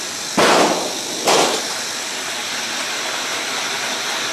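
Puff-making machinery (pola cutter and masala mixer drum) running with a steady noise. Two sudden loud bursts of noise stand out above it, about half a second and one and a half seconds in, the first longer and louder.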